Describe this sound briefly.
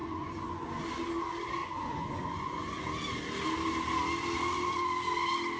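Black Lexus sedan doing donuts: its tyres squeal in a steady, high screech over the engine held at high revs.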